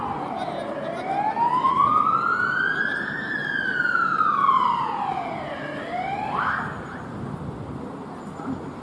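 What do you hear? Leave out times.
An emergency vehicle siren wailing.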